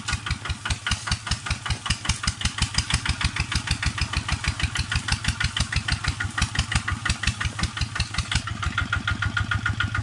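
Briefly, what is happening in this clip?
Two-wheel walking tractor's single-cylinder diesel engine chugging slowly with distinct, even beats.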